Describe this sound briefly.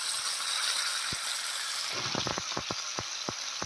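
Masala-coated whole sardines shallow-frying in oil on a cast-iron tawa.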